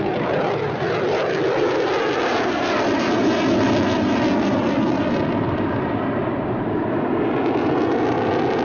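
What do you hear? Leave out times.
An F-22 Raptor's twin Pratt & Whitney F119 turbofans in a low flying pass.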